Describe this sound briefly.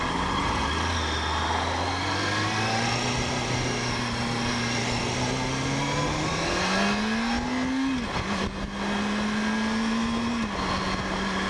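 Sport motorcycle engine under way, with heavy wind rush on the microphone.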